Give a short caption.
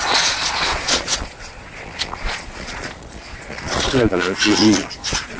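Wood campfire crackling and popping in short, sharp snaps.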